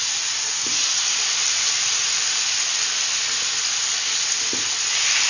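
Marinated chicken breast slices sizzling steadily as they fry in a little oil in a pan, the sizzle growing a little louder near the end.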